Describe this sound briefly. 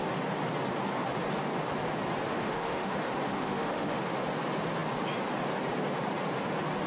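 Steady hiss of the recording's background noise.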